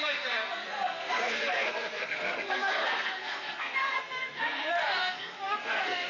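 Crowd chatter: many people talking at once in a large room, with a sharp click about five seconds in.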